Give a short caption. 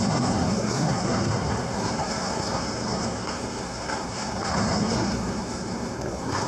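Indoor swimming pool ambience.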